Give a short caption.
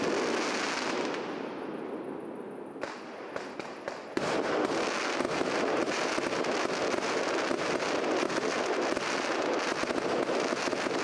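Cake fireworks firing shot after shot, a dense continuous din of launches, bangs and crackling bursts.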